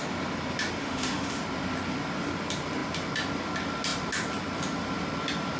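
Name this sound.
torque wrench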